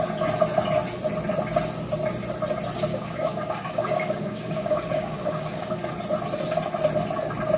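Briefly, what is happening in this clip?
Aquarium water bubbling and trickling steadily, with a constant hum.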